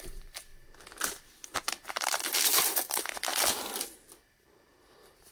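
A Wixoss trading-card booster pack's wrapper being torn open and crinkled by hand: a run of short rips and crinkles, loudest just before three seconds in, stopping about four seconds in.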